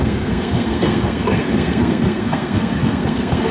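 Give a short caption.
A passing Indian Railways express made up of LHB coaches, its wheels running steadily over the rails in a continuous noise that grows slightly louder as the coaches go by.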